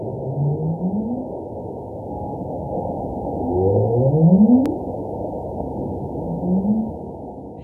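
Underwater recording of whale calls: three rising calls, each about a second long, over a steady hiss of sea noise.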